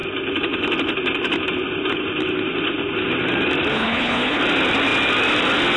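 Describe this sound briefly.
Dirt modified race car's V8 engine heard from inside the cockpit, loud.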